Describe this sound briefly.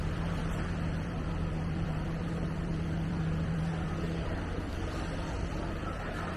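Steady low hum of motor traffic close by, with a deep rumble underneath and an unbroken engine-like drone.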